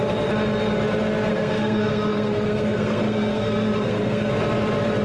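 Forage harvester chopping corn for silage: engine and cutting head running steadily under load as the rotary corn head takes in standing corn. A steady, even drone with a few held tones.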